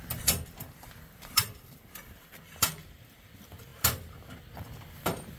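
About six sharp, irregularly spaced metal knocks: a steel bar striking and prying at frozen grain and ice packed into an auger's intake hopper and flighting.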